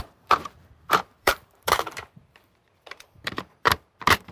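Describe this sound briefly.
Daniel Defense MK18 pistol, a short-barrelled 5.56 AR-style gun, firing semi-automatic: single shots and quick strings of shots, each with a short echo.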